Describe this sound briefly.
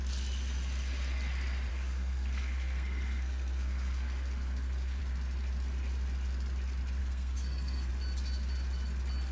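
A steady low hum throughout, with short, repeated bursts of high electric whirring from the self-balancing robot's servo motors as it rises from rest into its upright balancing pose and moves its arms.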